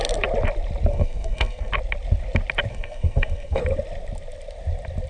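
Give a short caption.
Muffled underwater noise on a camera in its waterproof housing: an uneven low rumble of water moving against the housing, with scattered sharp clicks and crackles throughout.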